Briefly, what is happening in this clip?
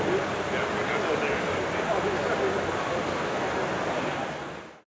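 Whisper Aero electric leaf blower running, a steady rush of air as it blows leaves around inside a mesh cage.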